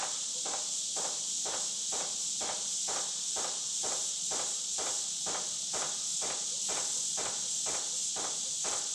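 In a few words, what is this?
fishing reel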